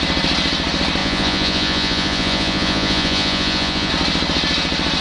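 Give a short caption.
Stationary single-cylinder diesel engine running steadily, driving a table circular saw whose blade spins freely without cutting; the engine's rapid even firing is heard under a steady high-pitched sound from the spinning blade.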